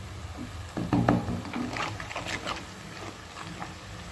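A plastic spoon stirring chopped onions in oil in a kadhai: irregular scrapes and light knocks against the pan, starting about a second in.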